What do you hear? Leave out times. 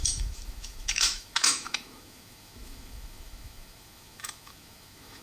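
Sharp clicks and short scrapes from an ORICO M2PJ-C3 aluminium M.2 NVMe SSD enclosure as its circuit-board tray is slid into the housing and the closed case is handled.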